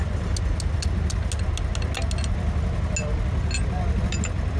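Light metallic clicks and clinks as metal gearbox parts and tools are handled: a quick run of about ten in the first half, then a few scattered ones. A steady low rumble runs underneath.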